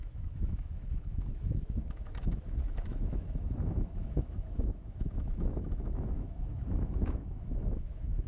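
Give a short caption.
Wind rushing over a GoPro's microphone as a mountain bike rides dirt singletrack at speed: a constant low rumble with frequent irregular rattles and knocks from the bike over bumps in the trail.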